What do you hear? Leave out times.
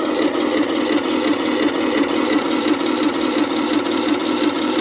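Simulated tank engine sound from the RC Tiger 131 model's sound unit, running steadily with a fast, even throb.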